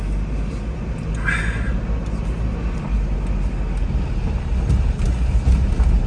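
Car driving slowly along a dirt road, heard from inside the cabin: a steady low rumble of engine and tyres on the dirt, with faint scattered ticks and a brief higher sound about one and a half seconds in.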